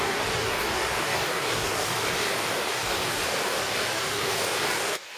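River rapids: fast water rushing over rocks in a steady, loud rush that cuts off abruptly about five seconds in.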